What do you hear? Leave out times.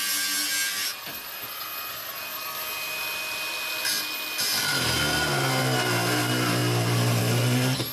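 Angle grinder cutting through a steel threaded rod that sticks out of a timber beam, in several bursts with short pauses between.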